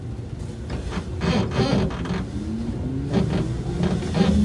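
Hankyu 7000 series electric train, field-chopper controlled, pulling away and gathering speed: its wheels knock over rail joints and points several times, while the traction motor whine comes in about halfway through and climbs steadily in pitch.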